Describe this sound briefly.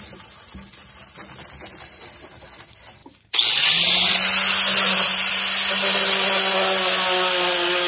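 Electric power tool running steadily with a motor hum, its abrasive working against the piece giving a rubbing, sanding sound.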